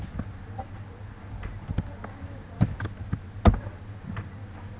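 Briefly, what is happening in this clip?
Computer keyboard and mouse clicking: single irregular taps, a few of them louder.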